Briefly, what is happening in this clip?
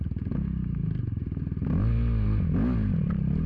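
Dirt bike engine at race pace, revving up and down continually through the throttle, with clatter and scraping from the bike over rough ground.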